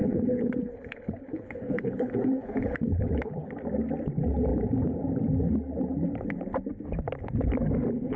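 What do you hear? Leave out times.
Air bubbling and gurgling out of a diver's bubble helmet fed from a scuba tank through a hose, heard underwater: a continuous, uneven rush with many small clicks and pops.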